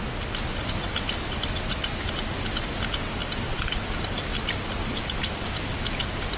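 Steady rush of water over an underwater camera housing towed on a trolling line, with light, irregular ticking several times a second.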